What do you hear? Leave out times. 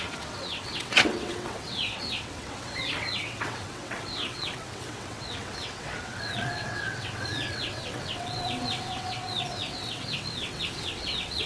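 Small birds chirping over and over in short, quick falling notes, with a few sharp clicks.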